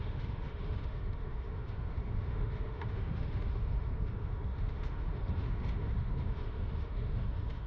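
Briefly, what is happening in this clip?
Rumble of wind and motion on the microphone of a camera carried on a run along a lakeshore trail.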